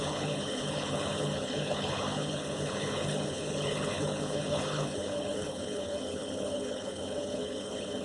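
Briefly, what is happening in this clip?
A steady low electrical hum.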